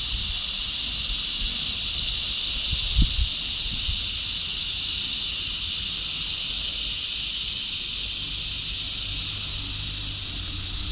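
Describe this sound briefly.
Steady high-pitched hiss of an insect chorus.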